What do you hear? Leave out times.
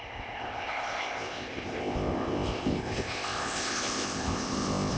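Southwest Airlines Boeing 737 jet airliner passing low overhead on approach with landing gear down, its twin turbofan engines a rushing roar with whining tones.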